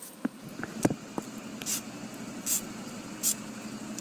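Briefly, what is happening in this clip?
Dry raffia strands rustling as they are handled and threaded onto a needle.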